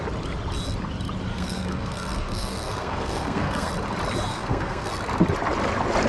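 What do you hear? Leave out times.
Wind and small sea waves washing along the shore: an even rush of noise with a few faint ticks.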